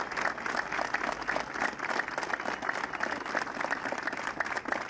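A large crowd applauding: many hands clapping steadily in a dense, continuous patter.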